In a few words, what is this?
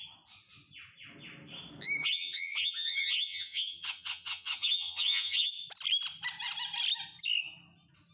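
myna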